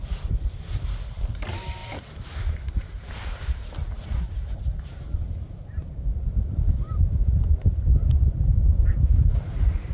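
Wind buffeting the microphone in an uneven low rumble that grows stronger in the second half, with a few faint, distant snow goose calls above it.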